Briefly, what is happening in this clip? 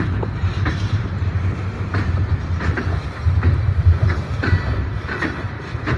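Freight train boxcars rolling past, the wheels clicking over the rail joints over a steady rumble.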